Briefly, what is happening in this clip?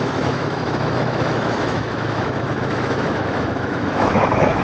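A vehicle engine accelerating, its pitch rising and dropping through gear changes.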